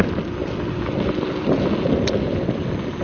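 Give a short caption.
Riding noise on an Inmotion RS electric scooter: steady wind rushing over the microphone and tyre rumble from the road, with a few sharp clicks and knocks from bumps.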